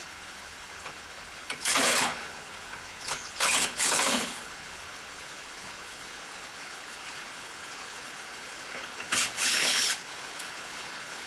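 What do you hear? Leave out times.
Cordless drill-driver run in about seven short bursts, its motor pitch rising and falling with each one, backing out and loosening the screws that hold the feet to the bottom of a refrigerator frame. A steady hiss underneath.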